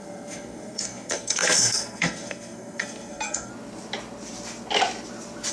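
Plastic and metal parts of a Green Star twin-gear juicer knocking and clicking as it is taken apart by hand: the plastic housing comes off and the metal twin gears are drawn out. A cluster of knocks comes about one and a half seconds in, with single clicks later.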